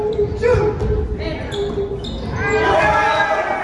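A volleyball being bounced on a hardwood gym floor, several knocks in the first couple of seconds. Players' voices call and shout around it in a large hall, loudest near the end.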